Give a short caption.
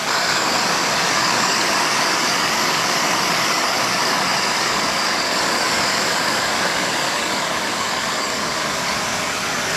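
Hand-held propane and MAPP gas torches burning with a steady hiss of gas and flame, preheating cast axle knuckles before welding.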